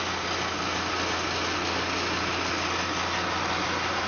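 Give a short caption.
Steady machine running noise with a low hum.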